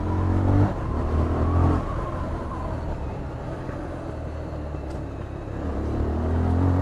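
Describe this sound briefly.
Bajaj Pulsar 220 motorcycle's single-cylinder engine pulling, its note rising with revs.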